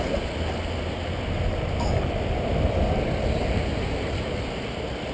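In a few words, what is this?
traffic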